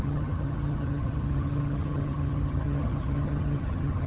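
SportCruiser light aircraft's Rotax 912 engine idling on the ground, a steady low drone heard inside the closed cockpit.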